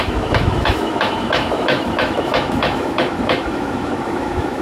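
Labrador puppy chewing on its leash: a run of sharp, regular clicks, about three a second, that stops about three and a half seconds in.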